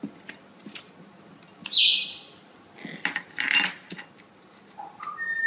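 Amazon parrot sounds: a short harsh screech about one and a half seconds in, a quick cluster of sharp clicks and taps, then a whistle that steps up in pitch and holds one clear note near the end.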